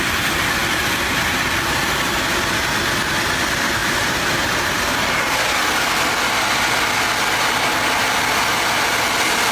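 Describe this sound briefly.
Heavy truck engine running loud and steady.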